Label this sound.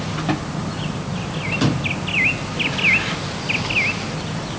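bird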